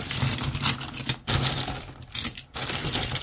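Costume jewelry clinking and jangling as it is tipped out of a plastic bag and sorted by hand, with the bag crinkling; the handling comes in a few spells with short pauses between.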